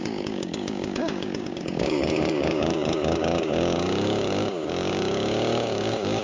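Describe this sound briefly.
Holzfforma G660 two-stroke chainsaw running at full throttle and cutting through a red oak log, its engine pitch sagging and recovering under load.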